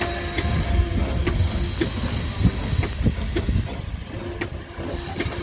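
Steam-hauled goods train running away at low speed: a low rumble with irregular clicks and knocks from the wagons' wheels over the rail joints, and a steady tone that comes and goes.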